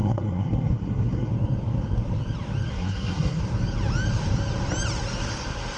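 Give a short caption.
Low rumble of wind and traffic noise on a moving camera.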